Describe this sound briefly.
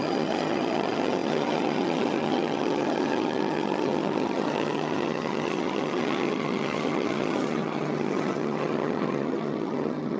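London Underground 1995 Stock train closing its doors and pulling out of the platform.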